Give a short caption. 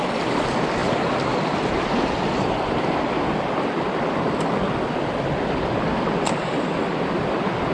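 Mountain stream water rushing steadily over a shallow rocky riffle, a continuous even wash of flowing water.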